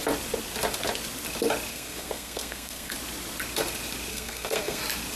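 Scattered wet squishes and light taps as raw marinated chicken legs are handled and laid on a perforated enamel broiler pan.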